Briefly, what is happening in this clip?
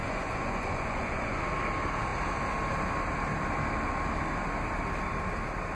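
Steady hum and rush of air from a running 2014 Jeep Cherokee Trailhawk.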